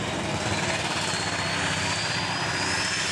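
Heavy super stock pulling tractor's turbocharged engine running loud and steady, with a high whistle over it that climbs slowly in pitch.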